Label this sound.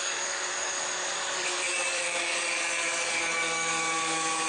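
angle grinder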